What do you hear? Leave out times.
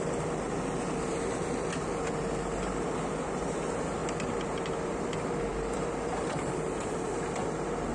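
Escorts backhoe loader's diesel engine running steadily with a constant hum while the rear backhoe bucket digs earth and stones.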